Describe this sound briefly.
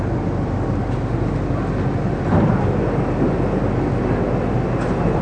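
Steady running noise of a Bangkok MRT Yellow Line monorail train heard from inside the passenger car, a low rumble and hum.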